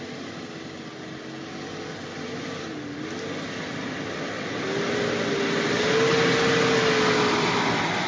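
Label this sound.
SUV engine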